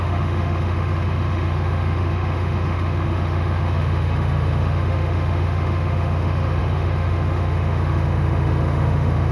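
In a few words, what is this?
backhoe loader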